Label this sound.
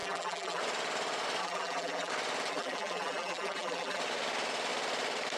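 construction machinery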